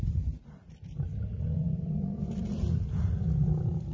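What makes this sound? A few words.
lion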